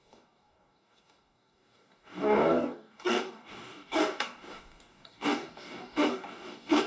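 Brass-backed backsaw ripping down into the end grain of a wooden board, with steady rasping push strokes about one every three quarters of a second. The strokes start about two and a half seconds in.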